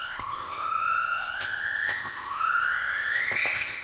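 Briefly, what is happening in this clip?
Yellow-cheeked crested gibbons singing.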